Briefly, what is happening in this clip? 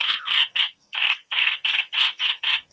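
Recorded distress call of the chao chảo bulbul, played as a trapping lure.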